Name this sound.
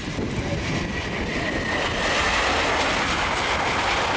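jet airliner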